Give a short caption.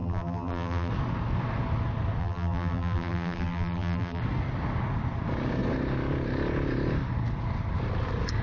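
Off-road motorcycle engine running under way, its pitch rising and falling again and again with throttle and gear changes.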